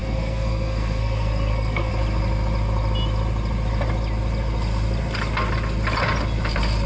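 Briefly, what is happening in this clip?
Diesel engine of a JCB backhoe loader running while it tips soil into a tractor trolley.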